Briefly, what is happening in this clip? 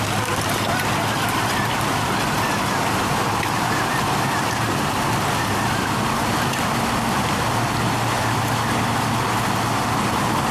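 Steady rush of a shallow stream running over rocks, with the whine of an RC rock crawler's electric motor and drivetrain as it drives through the water.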